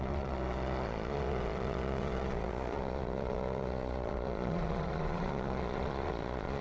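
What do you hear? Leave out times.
Ford Mustang 5.0 GT's V8 running through a Borla ATAK cat-back exhaust while driving, its pitch rising and falling with throttle.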